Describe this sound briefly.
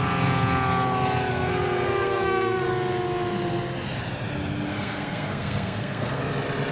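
JetCat turboprop engine of a 1:3 scale Grob G 120TP RC model turning its five-blade propeller in flight: a continuous whine and propeller drone.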